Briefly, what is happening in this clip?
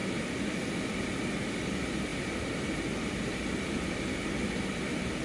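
Steady background hum and hiss heard from inside a car with its engine running.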